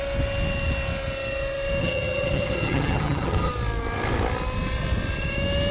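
Radio-controlled model helicopter flying low and fast, its engine and rotor giving a steady high whine. The pitch dips about halfway through as it climbs and swings past close by, then comes back up.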